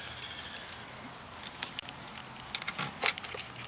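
A few scattered light clicks and taps, most of them in the second half, as a Snap-on flexible quarter-inch drive with an 8 mm socket is handled and fitted onto a metal clamp screw; a faint steady hum runs underneath.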